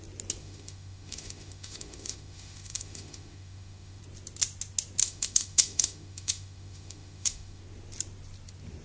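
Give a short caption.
Lego Technic plastic parts clicking and clattering as they are handled and pulled apart by hand: scattered sharp clicks.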